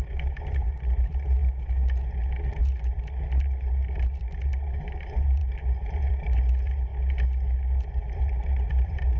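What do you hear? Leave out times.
Ride noise from a fatbike climbing a snow-covered gravel road: a loud, steady low rumble of the knobby fat tyre rolling over snow, picked up through the bike-mounted camera, with faint small ticks throughout.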